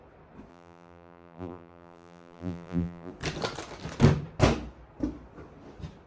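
A cluster of clicks, knocks and rustling from a person moving about and sitting down close to the microphone, loudest as two sharp knocks a little past halfway.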